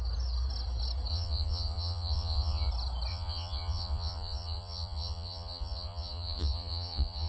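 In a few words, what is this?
insect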